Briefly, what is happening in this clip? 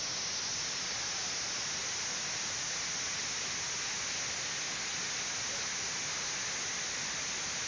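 Waterfall pouring over rock into a pool below, a loud, steady rushing of falling water that holds an even level throughout.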